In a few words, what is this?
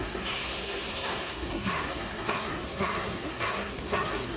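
steam locomotive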